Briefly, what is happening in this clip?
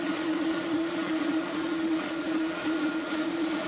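Airliner turbines running steadily on the apron: a loud, even rush with a constant low hum and fainter high steady tones above it.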